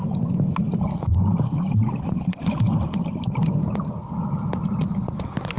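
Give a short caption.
Underwater sound picked up by a camera held below the surface while snorkelling.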